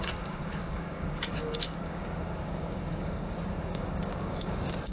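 Stick-boom crane's engine running steadily at a low hum, with scattered light metallic clicks and clinks.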